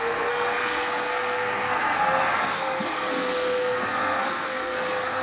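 Vacuum cleaner running steadily through its hose, with an even rushing of air under a steady whine whose pitch settles in the first moment.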